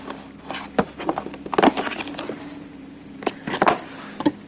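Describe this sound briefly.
Fingers handling a printed cardboard advent calendar: scattered light taps, clicks and rustles of card as its small doors and panels are pressed and flipped.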